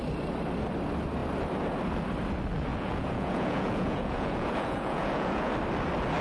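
Wind buffeting the microphone over the steady road and engine noise of a moving vehicle.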